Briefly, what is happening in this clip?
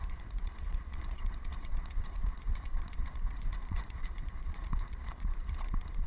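Camera rig on a dog's back harness jostling as the dog moves over gravel: a steady run of quick, irregular rattling and jingling clicks with low bumps from its strides.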